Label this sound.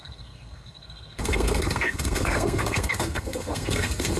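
rooster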